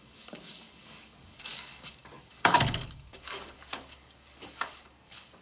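A heavy steel entrance door being handled: one loud thud about two and a half seconds in, then a few lighter clicks and knocks, over rustling.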